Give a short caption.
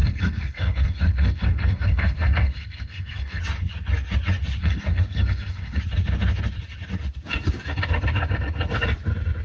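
Rubbing strokes along a beeswaxed wooden axe handle during burnishing, pressing the wax into the grain and knocking down rough spots.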